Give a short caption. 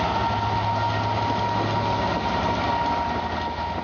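Class 67 diesel locomotive running past with its coaches: a deep engine hum with a steady high whine over it and wheels clicking over rail joints, fading as it moves away.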